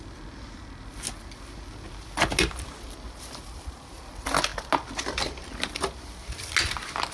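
Footsteps crunching on broken glass and rubble: a few separate gritty steps, the sharpest about two and a half seconds in and near the end.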